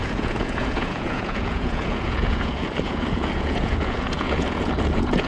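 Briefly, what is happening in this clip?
Mountain bike rolling over a rocky dirt double-track, its tyres running on loose gravel and the bike giving frequent small clicks and rattles. Steady wind noise on the microphone runs underneath.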